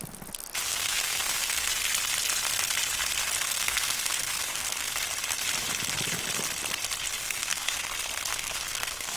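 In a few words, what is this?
rushing noise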